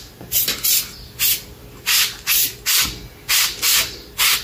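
Plastic trigger spray bottle squirting water onto hair again and again: a run of short hissing sprays, about two a second.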